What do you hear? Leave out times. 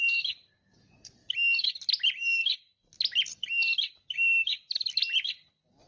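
Ashy tailorbird (prenjak kepala merah) calling excitedly, its noisy agitated calling used as a lure sound for wild tailorbirds.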